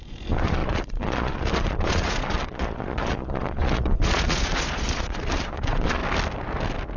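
Wind buffeting the microphone in uneven gusts, over a vintage trials motorcycle's engine running as the bike is ridden slowly up through a section.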